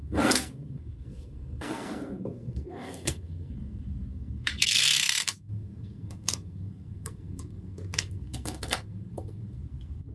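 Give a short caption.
Small magnetic balls snapping together in scattered sharp, coin-like clicks, with a few brief rustling scrapes between them.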